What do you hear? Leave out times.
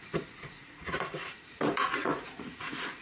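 A narrow chisel scraping and chipping wood out of a slot-shaped lock mortise.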